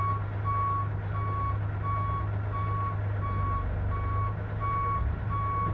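Reversing alarm beeping steadily, about three beeps every two seconds, the sign that the coach is in reverse. Under it is the low, steady running of the coach's Detroit Diesel 6V92TA two-stroke V6 diesel engine.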